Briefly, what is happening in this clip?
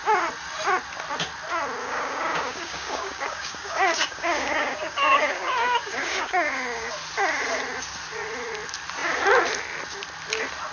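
Litter of 13-day-old Samoyed puppies whimpering and squeaking.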